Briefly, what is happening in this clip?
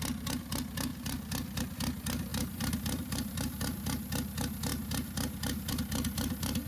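Turbocharged Honda DOHC VTEC four-cylinder running loudly with a rapid, choppy pulse.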